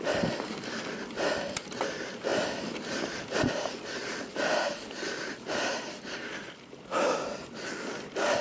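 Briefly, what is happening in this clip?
A mountain biker's heavy, wheezing breathing from exertion.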